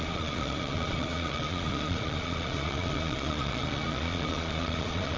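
Washing machine running with a steady hum and hiss that does not change.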